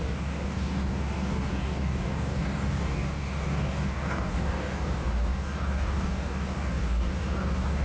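Railway wedge snowplow pushed through deep drifts by a train: a steady low rumble of the locomotive and churned snow, with two heavier thumps about five and a half and seven seconds in.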